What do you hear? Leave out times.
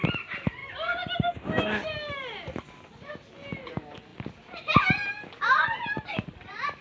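Children's voices, high-pitched talking and calling out in bursts.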